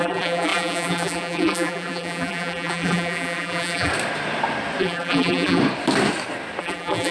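Drum wet-and-dry vacuum's motor winding down and fading after being switched off, followed by a few scattered clicks and then a cluster of louder knocks and thuds about five and a half seconds in.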